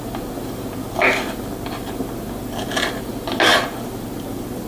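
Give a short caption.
Kitchen knife cutting canned pineapple rings on a wooden cutting board: irregular light knocks of the blade on the board, with a few louder short scraping strokes.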